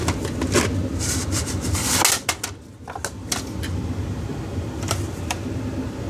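Plastic clicks and knocks of a VHS cassette and its case being handled, with one sharper click about two seconds in.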